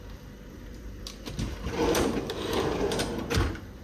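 Kitchen cabinet door being handled: a few light clicks and some rustling, then the door shutting with a solid thump near the end.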